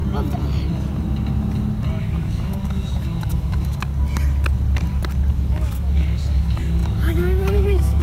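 Skateboard wheels rolling on concrete: a steady low rumble with scattered light clicks.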